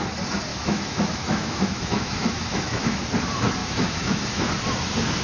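Steam locomotive hissing steam steadily, with a dense patter of short irregular knocks underneath.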